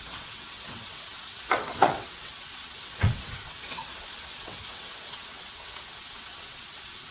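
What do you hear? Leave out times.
Mixed vegetables sizzling in butter in a frying pan: a steady high hiss, broken by a dozen or so short knocks and clicks as they are stirred and seasoned.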